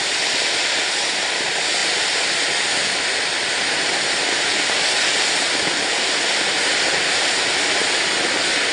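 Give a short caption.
Zink Schweizer Supervulkan No.12 firework fountain burning.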